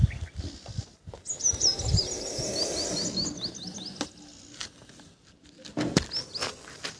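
A small bird chirping in a quick run of short, falling notes for about three seconds, over low rumbling noise. A few sharp clicks near the end.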